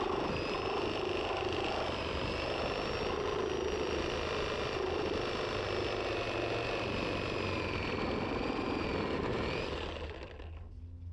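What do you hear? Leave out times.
Corded Skil reciprocating saw with a Milwaukee nail-embedded wood blade, cutting through a pallet's nails and wood. Its motor whine wavers as the load changes.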